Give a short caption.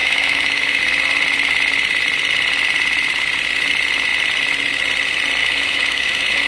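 Cine film projector running: a steady mechanical rattle and whir.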